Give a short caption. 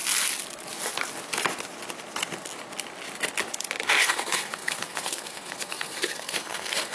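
Hands handling and turning a printed cardboard product box.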